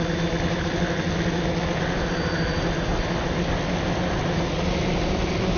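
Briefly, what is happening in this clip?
Electric motors and propellers of a small remote-controlled camera aircraft, heard from its onboard camera: a steady hum over rushing wind noise.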